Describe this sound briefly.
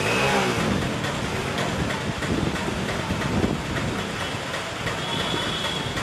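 A faint steady hiss.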